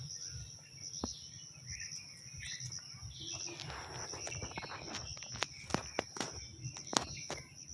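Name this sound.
insects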